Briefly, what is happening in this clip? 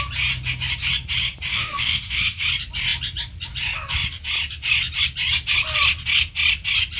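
Chickens and other birds giving alarm calls at a snake.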